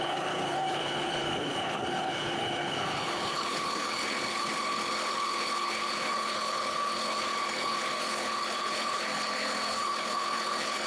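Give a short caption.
Small single-cylinder petrol engine powering a cable drum trailer's hydraulic unit: a few clicks.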